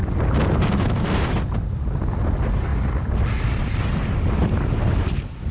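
Heavy wind buffeting the microphone of a road bike descending at speed, a loud, dense low rumble that drops off briefly near the end.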